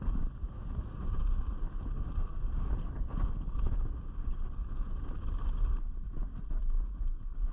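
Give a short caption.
Wind buffeting a chest-mounted action camera's microphone while a full-suspension mountain bike rolls fast down a dirt bike-park trail, with tyre noise and scattered knocks and rattles from the bike over rough ground.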